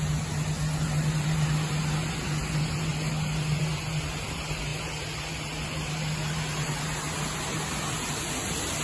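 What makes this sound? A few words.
fountain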